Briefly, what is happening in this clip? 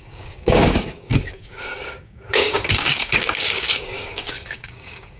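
Objects being moved about and set down on a glass-topped desk.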